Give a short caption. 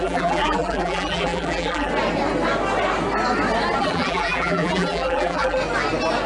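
Many people chatting at once in a large hall: a steady hum of overlapping conversation with no single voice standing out.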